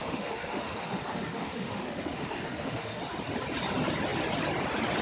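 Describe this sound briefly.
Loud, steady rush of whitewater pouring through the open sluices of a dam and churning below it.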